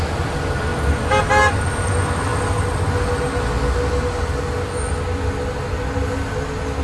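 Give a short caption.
City street traffic noise, a steady low rumble of passing vehicles.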